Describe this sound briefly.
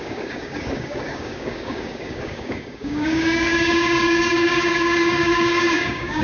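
Steam whistle of Baldwin 2-6-6-2 articulated steam locomotive 1309 sounding two long blasts over the train's running noise.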